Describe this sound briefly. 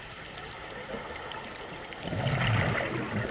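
Scuba regulator breathing heard underwater.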